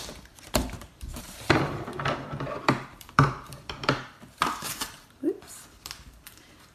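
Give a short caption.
Sellotape being pulled off the roll and snipped with scissors.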